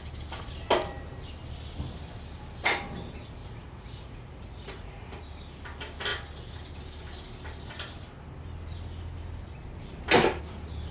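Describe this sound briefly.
Scattered metal clicks and clanks of hand tools working on a motorcycle's top rocker box bolts, about a dozen at irregular intervals.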